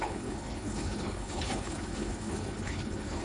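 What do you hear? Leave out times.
Automatic premade paper-bag flour filling and packing machine running: a steady mechanical hum with irregular clicks and clacks as the bags move through its stations.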